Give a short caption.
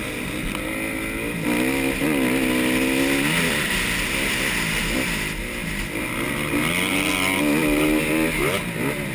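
Motocross bike engine revving hard and dropping off again and again as the rider accelerates, shifts and backs off around the track, heard from a helmet-mounted camera with steady wind rush.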